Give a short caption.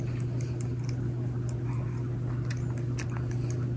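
Small comb drawn through a cat's fur, giving light scratchy ticks and clicks, over a steady low hum.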